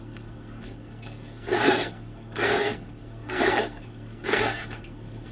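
A person slurping cup spaghetti noodles off a fork, four short slurps about a second apart.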